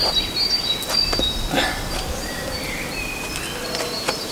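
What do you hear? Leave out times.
Forest ambience with small birds chirping and trilling, many short high calls throughout. A few brief knocks and scuffs from the climber moving on the rock break in now and then.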